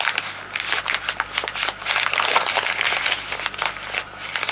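Thin plastic bag of a diamond painting tool kit crinkling and rustling as it is handled, in irregular crackles.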